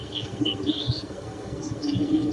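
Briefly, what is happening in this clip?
Small birds chirping and twittering in quick short phrases, over a steady low rumble.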